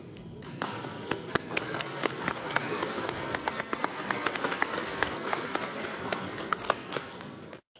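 Crowd applauding: many hands clapping in a dense patter that swells about half a second in.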